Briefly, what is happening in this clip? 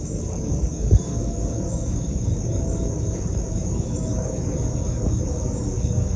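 Steady high-pitched chirring of insects over a low background rumble.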